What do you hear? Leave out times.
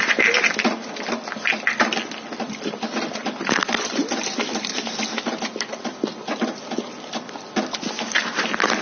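A dog eating an egg off the ground: a stream of short wet smacking and crunching clicks as it bites and chews, with louder clusters now and then.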